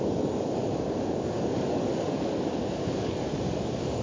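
Rough surf breaking and washing up the beach close by, a steady rushing wash, with wind buffeting the microphone.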